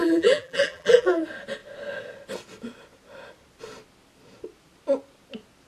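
A girl whimpering in play-acted fear: a held, whining cry at first, then short breaths, gasps and sniffs with quiet gaps, and another drawn-out whine near the end.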